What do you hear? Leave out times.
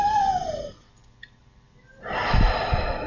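A deep breath sighed out.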